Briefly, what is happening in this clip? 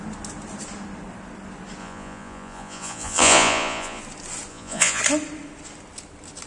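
Hands handling small decorative roses and a polystyrene ball.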